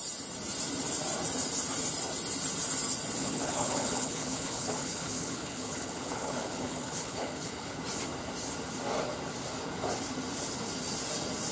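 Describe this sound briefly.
Loaded narrow-gauge grain hopper wagons rolling steadily past, a continuous rumble and hiss of steel wheels on rail with a few faint clicks.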